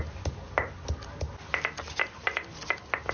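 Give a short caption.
Garlic cloves being pounded with a stone pestle on a flat grinding stone.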